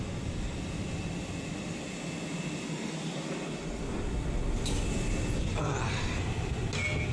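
A casserole dish being lifted out of an open oven with oven mitts and set down on a gas stovetop grate: a sharp clack about four and a half seconds in, a scrape, then a louder clunk about six and a half seconds in, over a steady low hum.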